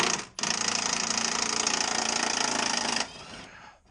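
Milwaukee cordless 3/8-inch impact wrench undoing a bolt: a short burst, then about two and a half seconds of steady rapid hammering, which stops near the end.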